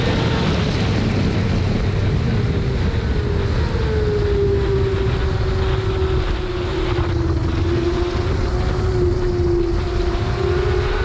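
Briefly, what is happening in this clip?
Sportbike engine running hard at high revs, heard from onboard over heavy wind rush.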